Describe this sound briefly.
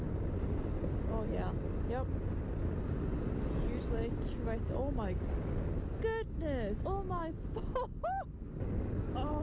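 Yamaha Ténéré 700's parallel-twin engine and rushing wind at cruising speed on an open road.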